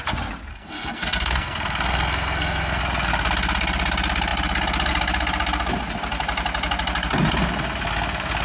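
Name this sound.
tractor engine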